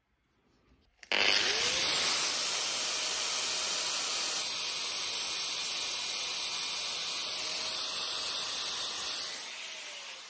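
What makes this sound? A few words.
power sander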